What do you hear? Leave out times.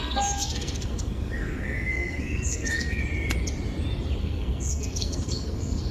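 Birds chirping over a faint background hum: repeated short, high, falling chirps.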